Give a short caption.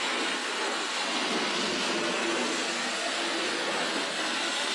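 Hornby O gauge Schools Class model steam locomotive running steadily around the track under 12-volt control: a continuous whirring, rumbling noise from its motor and wheels on the rails.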